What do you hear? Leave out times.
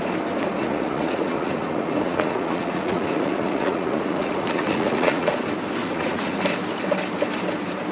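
Car driving slowly on a snow-packed road, heard from inside: steady engine and tyre noise with a constant low hum. Scattered sharp knocks and clicks.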